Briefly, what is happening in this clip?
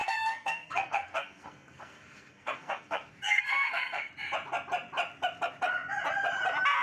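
Chickens in a pen: roosters crowing several times, with clucking in between.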